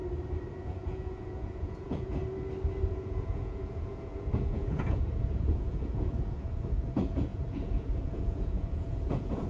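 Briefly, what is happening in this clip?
Seibu 2000 series electric train pulling away and accelerating.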